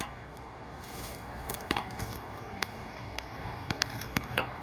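2005 Mustang GT's 4.6-litre V8 with a Steeda aftermarket exhaust idling after a cold start: a steady low rumble from the tailpipes. Several sharp clicks and knocks sound over it, one about two seconds in and a few near the end.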